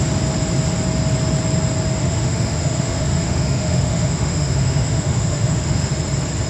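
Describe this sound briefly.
Steady insect chorus, a few unchanging high whines that hold without a break, over a low steady rumble.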